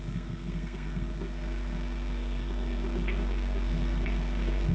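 Steady low electrical mains hum that grows slowly louder, with a few faint clicks and knocks in the second half.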